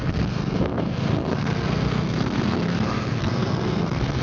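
Motorcycle engine running steadily on the move, under a steady rush of wind and road noise.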